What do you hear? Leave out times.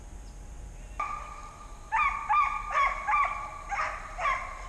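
Deer hounds baying on the trail.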